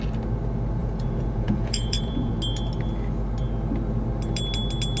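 A metal spoon clinking against a ceramic coffee mug as the coffee is stirred: a few ringing clinks about two seconds in and a quicker run of clinks near the end, over a steady low hum.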